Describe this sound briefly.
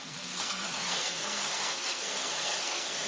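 Water from a pistol-grip hose nozzle spraying hard into an empty metal tank, a steady hiss with the jet splashing on the tank's floor and walls as it starts to fill.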